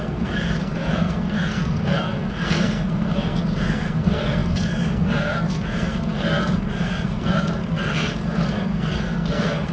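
A cyclist panting hard and rhythmically, about two breaths a second, from the effort of climbing a steep hill, over a steady low rumble.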